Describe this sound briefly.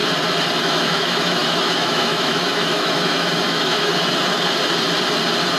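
Ocean surf as a steady, even rushing roar, with no single breaking wave standing out.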